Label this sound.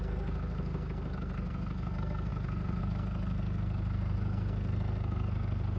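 4x4 engine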